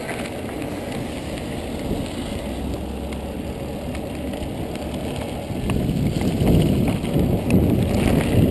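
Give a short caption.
Mountain bike being ridden on a trail, heard from a mounted action camera.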